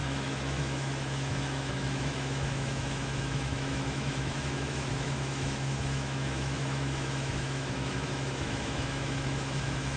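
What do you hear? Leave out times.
Motorboat engine running steadily, a constant hum over an even hiss.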